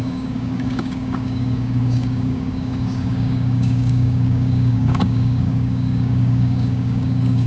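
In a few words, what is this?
hum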